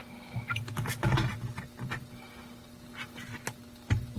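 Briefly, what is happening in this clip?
Transmission fluid being poured from a plastic jug into a plastic funnel.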